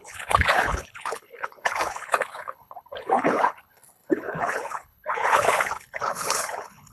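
Hands splashing and scooping in shallow muddy water while digging into a crab burrow in a stream bank: irregular splashes, about one a second, with short gaps between them.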